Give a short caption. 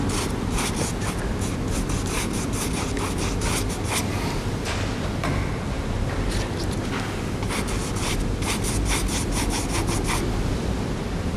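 Paintbrush scrubbing on watercolour paper in quick, short strokes, faint.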